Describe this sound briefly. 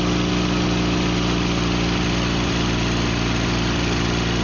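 Sawmill engine running at a steady speed.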